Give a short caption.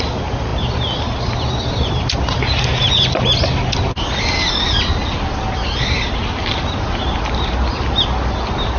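Birds calling repeatedly, in short scattered calls, over a low steady rumble.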